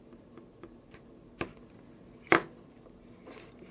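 Small clicks and ticks of thin wires and a hobby knife being handled on a cutting mat while insulation is worked off a wire. The sounds are mostly faint, with two sharp clicks about one and a half seconds in and about two and a half seconds in, the second louder.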